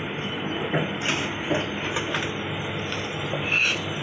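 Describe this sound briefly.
A perforated steel serving spoon clinking and tapping against a plate and a steel steamer pot as steamed momos are lifted out and served.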